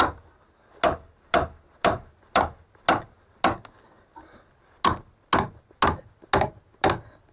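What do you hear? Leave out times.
Hammer blows on a steel log staple set in timber, knocking it loose. The blows come in three runs of about seven, each with a short metallic ring.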